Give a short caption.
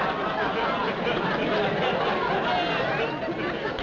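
Studio audience laughing, many voices at once.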